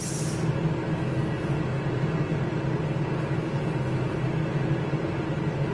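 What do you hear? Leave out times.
Steady hum of an Aicook air fryer oven's fan running.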